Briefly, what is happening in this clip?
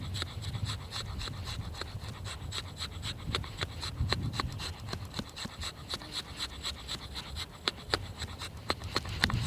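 Freshly sharpened axe blade shaving curls off a stick of wood in repeated scraping strokes, the wood fibres crackling and clicking as they part. The keen edge is being tested by carving feather-stick curls. A steady low rumble runs underneath.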